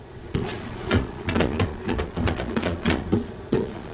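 Wooden spoon knocking and scraping against a stainless steel pot while stirring fresh jute mallow leaves. It starts about half a second in as a quick, irregular series of clicks and taps.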